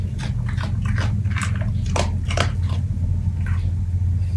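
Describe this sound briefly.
Raccoon chewing and crunching food from a dish, with irregular crisp crunches over a steady low hum.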